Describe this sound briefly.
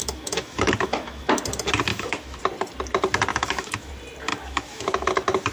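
Typing on a computer keyboard: several bursts of rapid keystrokes with short pauses between.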